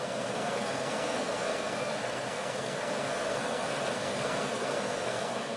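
Saab 9-3's new replacement HVAC blower fan motor running at speed: a loud, steady rush of air from the spinning blower wheel, starting to spin down near the end. It runs without any squeal, a sign that the new motor is healthy.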